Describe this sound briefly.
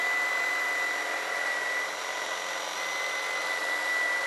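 Milwaukee M18 Fuel Super Sawzall reciprocating saw running flat out in clean-cut mode with its orbital action off, a used blade slowly sawing through a 4x6 timber. A steady high motor whine sounds over the rasp of the blade, unbroken throughout.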